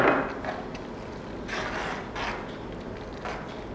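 A sharp knock at the start as a small glass bowl is set down on the counter. Then a steel ladle stirs thick dal in a stainless-steel pan, with soft scraping and a few light clinks.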